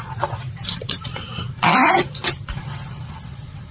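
Small clicks and taps of an acrylic ruler and marking pen on fabric over a cutting mat. About one and a half seconds in comes a short rising whine from a pet, followed by a sharp click.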